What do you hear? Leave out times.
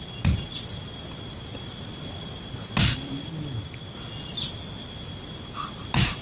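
Hatchet chopping wood on the ground.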